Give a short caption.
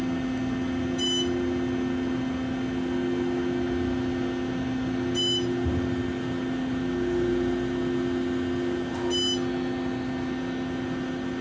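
OTIS Series 5 hydraulic elevator car in motion, heard from inside the car.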